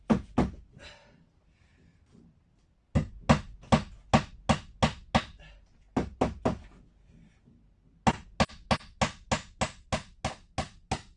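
Hand hammer striking wood in quick runs of blows, about three a second, with short pauses between the runs.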